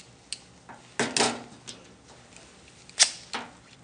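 Sharp clicks and light handling noise as a balloon catheter and its inflation device are worked by hand. The sharpest click comes a little after three seconds in, with another just after it.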